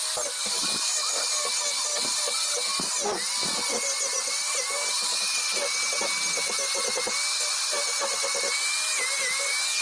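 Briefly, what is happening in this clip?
Angle grinder fitted with a chainsaw-chain carving disc, running and cutting into a walnut branch. A steady high motor whine dips briefly in pitch each time the disc bites into the wood, over a constant hiss of cutting, with many short knocks.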